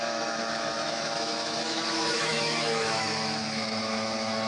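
Quad bike (ATV) engines running at a steady speed while riding: one loud, even engine drone that holds the same pitch throughout, starting suddenly just after the opening moment.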